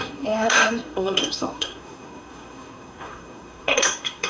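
A wooden pepper mill grinding black pepper with a couple of scratchy turns, then a spoon and small ceramic dishes clinking, with a few sharp clinks near the end.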